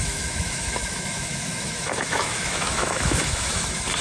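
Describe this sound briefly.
Wooden rolling pin rolling dough on a wooden board.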